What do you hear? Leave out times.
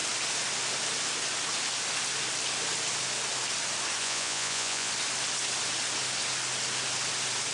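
Steady hiss of falling water from the Schleier waterfall, with a faint low hum underneath.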